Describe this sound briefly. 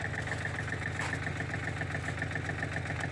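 Vehicle engine idling steadily.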